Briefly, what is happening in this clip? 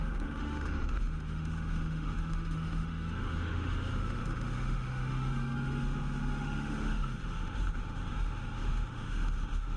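Honda NT700V Deauville's V-twin engine running under way, heard on board, its note slowly rising and falling with the throttle, over a steady low rush of wind.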